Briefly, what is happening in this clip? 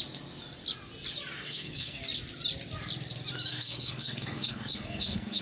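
A colony of baya weavers chattering: a dense, continuous chorus of fast, overlapping high chirps.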